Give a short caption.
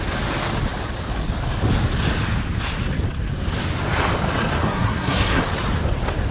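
Wind buffeting a GoPro action camera's microphone, with skis scraping and hissing over packed snow on a fast downhill run.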